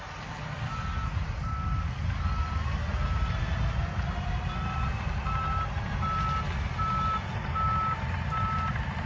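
Shantui DH17C3 crawler bulldozer's diesel engine running under load with a steady low rumble, its reversing alarm beeping at one pitch about every three quarters of a second from about a second in: the dozer is backing up.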